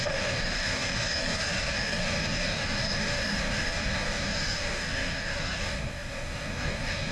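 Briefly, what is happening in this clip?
Steady rush of airflow over a camera carried by a paraglider in flight, with a few faint clicks.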